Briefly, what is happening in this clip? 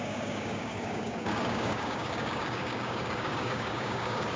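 Engines of hot rods and drag cars running as the cars roll slowly past one after another. The engine sound changes abruptly a couple of times early on as one car gives way to the next.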